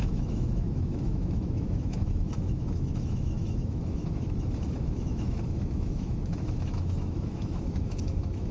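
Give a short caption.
Airliner cabin noise while rolling on the ground after landing: a steady low rumble of engines and wheels on the wet runway, with a few light knocks.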